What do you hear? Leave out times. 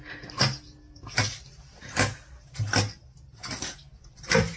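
A dog drinking messily from a steel water bowl.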